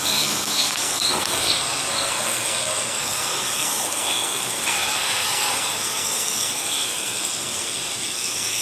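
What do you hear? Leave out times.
Outdoor insect chorus.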